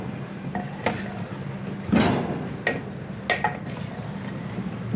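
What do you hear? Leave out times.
Wooden spoon stirring chicken and potato chunks in a clay handi, with irregular knocks and scrapes against the pot.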